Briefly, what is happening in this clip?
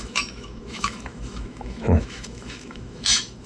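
Handling noise from a CYC X1 Pro Gen 2 mid-drive e-bike motor being turned over in gloved hands: scattered soft clicks and knocks of its metal casing, bracket and cables.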